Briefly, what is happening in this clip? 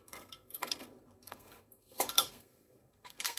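A metal spatula stirring ice water in a glass beaker: a quick, irregular run of clinks and knocks as the spatula and ice chunks strike the glass, which rings faintly after the harder hits.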